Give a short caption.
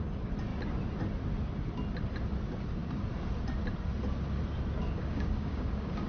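Open-sided safari truck driving over a rough dirt road: a steady low engine and road rumble with scattered sharp rattles and clicks from the vehicle, and wind on the microphone.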